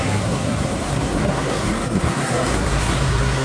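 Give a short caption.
Passing road traffic on a winding road, buses, a car and motorbikes, with a steady low engine hum.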